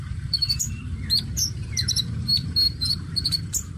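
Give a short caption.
Male van Hasselt's sunbird (konin) singing: a fast run of high, thin chirps and twittering trills in short phrases with brief pauses, over a steady low background hum.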